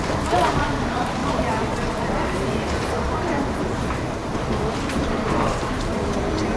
Main Station, Aarau, Schweiz - Sounds of Tickets
Commuters check their tickets while hurrying to the local trains
3 February 2016, 17:33